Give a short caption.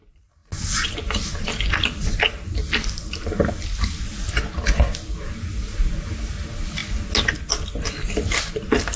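Close-miked chewing of cooked peeled shrimp: soft wet mouth sounds with many small clicks and smacks.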